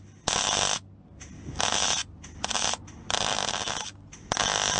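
MIG welding arc crackling in about six short bursts, each well under a second, as heavy tacks are laid to butt-weld a steel repair patch into a car's underside.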